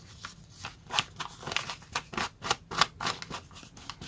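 Soft, short scratchy strokes of an ink pad being swiped and dabbed along the edges of a stack of paper pages, two or three strokes a second at an irregular pace.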